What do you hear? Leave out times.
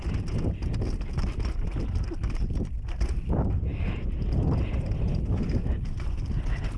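Downhill mountain bike running fast over a dirt trail: a steady rumble and crunch of the tyres on dirt and stones, with rattling knocks from the bike over bumps.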